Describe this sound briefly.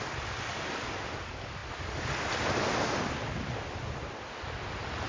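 Sea waves washing in on the shore.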